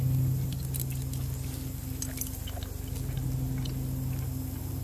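Scattered light clicks and scrapes of a knife and fork cutting steak on a plate, with chewing, over a steady low hum.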